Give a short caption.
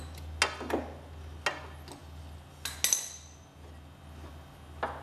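Hand tools clinking against metal.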